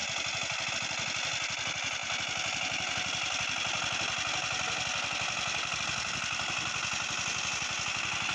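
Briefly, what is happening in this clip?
Two-wheel power tiller's single-cylinder diesel engine running steadily with a fast, even chugging as the machine drives through a rice paddy.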